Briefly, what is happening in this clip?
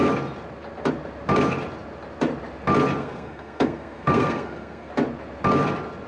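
Junttan PM25 piling rig's hammer driving a concrete pile.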